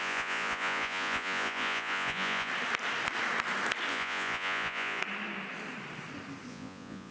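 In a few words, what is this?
applause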